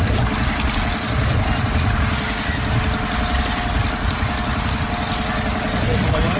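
Strong gusty wind buffeting the microphone on an open small boat at sea: a heavy rumble that swells and drops unevenly.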